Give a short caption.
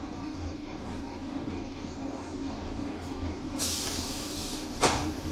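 Mercedes-Benz Citaro Euro 5 bus's OM 457 hLA horizontal straight-six diesel running under way.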